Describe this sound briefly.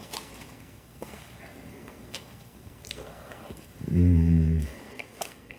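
Close-up eating sounds: a metal fork tapping and scraping a molten chocolate lava cake on its paper tray, with wet chewing and mouth clicks.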